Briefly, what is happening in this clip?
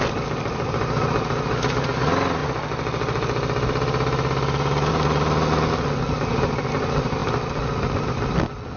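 Honda CBR600F2's inline-four engine running at low revs as the bike rolls slowly.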